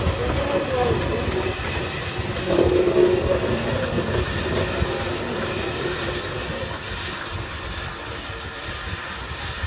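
WHR NGG16 Garratt No. 130 steam locomotive rolling slowly past and away around a curve, its wheels squealing on the rails at the start and again about three seconds in. The rumble fades as it moves off.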